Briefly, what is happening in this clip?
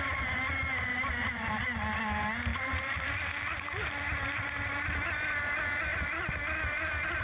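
Two-stroke CMB91RS nitro methanol engine of an RC offshore race boat running flat out.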